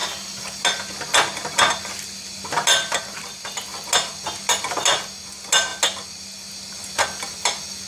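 A hand mixing raw poa fish pieces with spice paste, salt and oil in a bowl, giving wet squelches and slaps at irregular intervals, roughly one or two a second.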